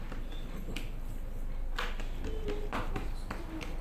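Hands pressing and stretching oiled msemen dough thin on a marble worktop: soft handling noise with a couple of sharp taps, about two and three seconds in.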